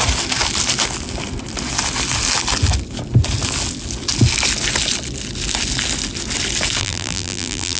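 Wrapping being handled as a piece of jewelry is unwrapped: continuous rustling and crumpling with many small clicks and a few soft knocks.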